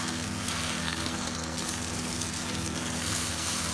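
Tesa Easy Cover masking tape being peeled slowly off a tiled wall and ceiling edge, giving a steady soft crackle as the adhesive lets go, with the attached plastic sheeting rustling. A low steady hum runs underneath.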